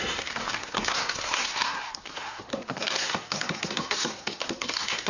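Clear tape wrapped over a car's fender side-marker grille crinkling and crackling in a continuous run of small clicks as hands grip and tug it to pry the grille out of the fender.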